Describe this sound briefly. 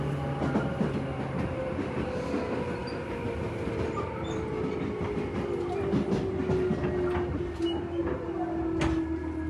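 Interior of a Tobu 10030-series electric train slowing for a station stop: the motor whine falls steadily in pitch as it brakes, with wheels clacking over rail joints and a faint wheel squeal.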